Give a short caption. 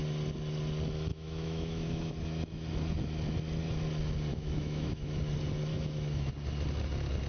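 Triumph Speed Triple 1050's inline three-cylinder engine and exhaust under way.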